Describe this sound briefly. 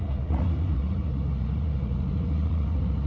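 Harley-Davidson Fat Boy Lo V-twin engine running on the road with a loud, steady rumble.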